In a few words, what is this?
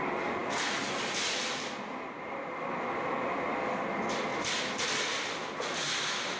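industrial machine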